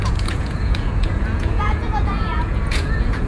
Zhuwei, New Taipei city - Night in the park
The crowd, Riverside Park Plaza, Start fishing noise, Binaural recordings, Sony PCM D50 + Soundman OKM II